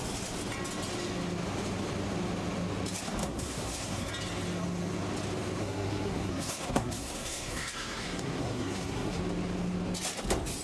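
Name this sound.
stamping press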